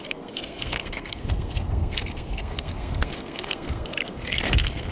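Plastic pinpointer probe and gloved hand scraping and digging through coarse sand and pebbles: an irregular run of gritty scrapes and small clicks, loudest about four and a half seconds in.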